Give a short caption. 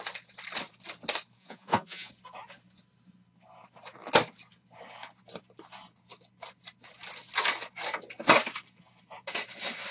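A Panini Prizm retail basketball card box being opened and its foil wrapper packs handled and torn open: repeated bursts of crinkling, tearing wrapper, with a few sharp clicks and taps in between.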